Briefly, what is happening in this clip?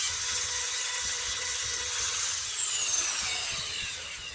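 A drill press runs with a steady whine as it drills into a wooden panel.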